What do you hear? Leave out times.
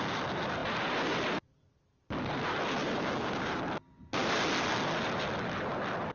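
HIMARS (M142) launcher firing rockets: the loud roar of rocket motors at lift-off, heard about a dozen times in short stretches that begin and break off abruptly. In several of them the roar fades as the rocket climbs away.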